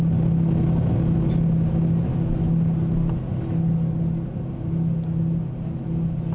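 Cabin sound of an Airbus A340-300 taxiing after landing, its CFM56 engines at idle: a loud, steady low hum with a slow, regular throb in its tone.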